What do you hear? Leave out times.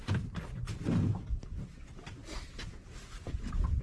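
Water lapping against the hull of a small drifting boat.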